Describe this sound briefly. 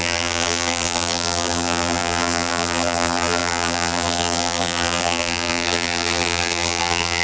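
Steady outdoor ambience with a low rumble and an even hiss.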